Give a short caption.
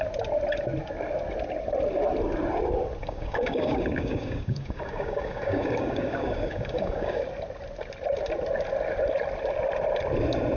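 Water heard by an underwater camera inside its housing: a muffled, wavering swish and gurgle that swells and fades, with a few scattered sharp clicks.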